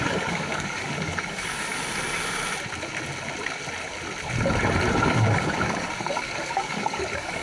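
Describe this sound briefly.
A scuba diver breathing through a regulator underwater: a short hiss of inhalation.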